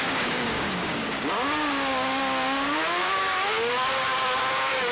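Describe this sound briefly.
Race car engine running hard at high revs, heard loud from inside the cockpit.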